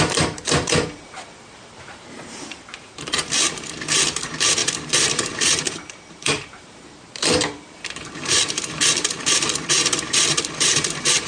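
Facit C1-13 hand-cranked pinwheel mechanical calculator being cranked through a multiplication: two runs of rapid ratcheting clicks as the crank is turned over and over, with a few single loud clacks at the start and between the runs.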